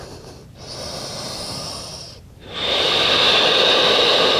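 A woman breathing audibly: a short, faint breath about a second in, then a longer, louder breath from about three seconds in.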